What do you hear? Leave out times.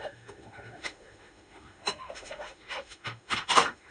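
A spatula knocking and scraping against the rims of a glass bowl and a ceramic mixing bowl as whipped egg whites are scooped and folded into a soft cream mixture.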